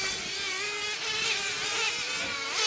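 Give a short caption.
Small nitro glow engines of radio-controlled racing cars running at high revs, their whine rising and falling as the cars accelerate and back off, with one engine holding a steady pitch under the others.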